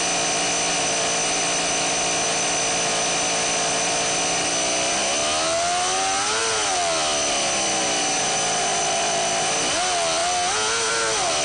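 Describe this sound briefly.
Toyan FS-L400 inline four-cylinder four-stroke model engine running steadily at idle.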